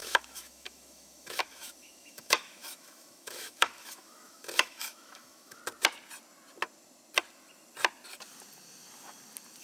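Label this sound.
frying food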